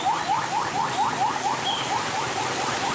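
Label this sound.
crossing bell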